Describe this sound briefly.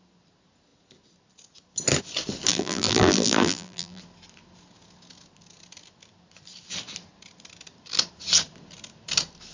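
Small craft scissors cutting through a paper print.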